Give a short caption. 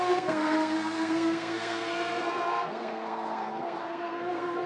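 Porsche 997 GT3 rally car's flat-six engine revving hard up through the gears as it approaches, its note rising, breaking at a shift and rising again.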